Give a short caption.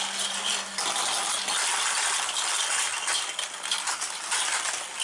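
Many tiny Micro Drifters toy cars rolling on their ball-bearing undersides down a plastic gravity track.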